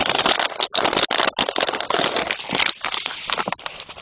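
Dense crackling and rustling with many sharp clicks, made right at a phone's microphone as a cat's fur and face brush against the phone. It thins out just before the end.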